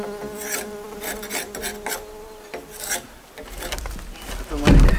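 A flying insect buzzing close by with a steady hum that fades out about two seconds in, over scattered scraping and rubbing. Near the end a loud heavy thud, with low rumbling after it.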